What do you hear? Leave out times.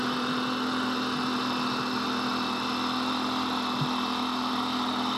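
Gas-powered handheld leaf blower running.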